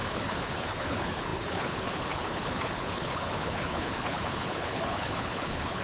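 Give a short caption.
Steady rush of flowing river water: an even hiss with no distinct splashes or clicks.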